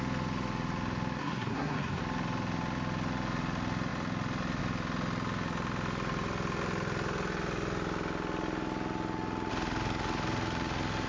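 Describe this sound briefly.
Two-wheel hand tractor's single-cylinder diesel engine running steadily under load, pulling a plough through wet paddy soil, with a regular beat.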